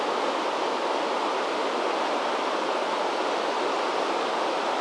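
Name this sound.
river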